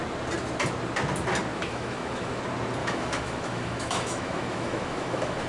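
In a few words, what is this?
ladle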